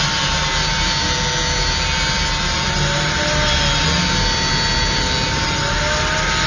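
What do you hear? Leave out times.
Handheld electric drill running steadily, spinning a long steel rod held in its chuck, with a steady whine over a rubbing, scraping noise.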